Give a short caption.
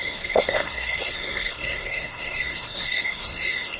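Night chorus of crickets and other insects: several high trills pulsing rapidly and steadily together.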